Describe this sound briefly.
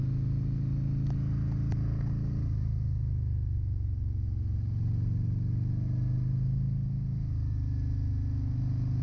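Harley-Davidson CVO ST's V-twin engine running under way, heard loud and steady, its note shifting up and down several times through the ride.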